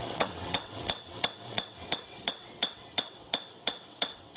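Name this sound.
hammer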